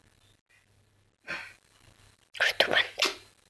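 A man's voice, quiet and brief: a short sound about one and a half seconds in, then a few short soft syllables near the end, with near silence between.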